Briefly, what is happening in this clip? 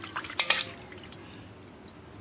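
Pieces of fish being washed by hand in a metal basin of water: water splashing and dripping, with small clicks of the fish and a knife against the aluminium bowl.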